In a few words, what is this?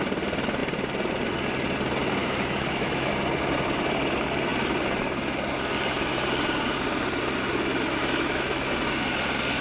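helicopter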